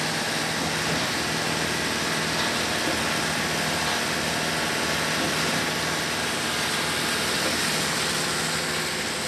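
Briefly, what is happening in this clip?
Engine of an Aquarius stationary concrete pump running steadily under load while the pump works.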